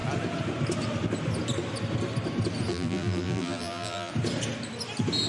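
Basketball being dribbled on a hardwood court, with the steady murmur of an arena crowd underneath.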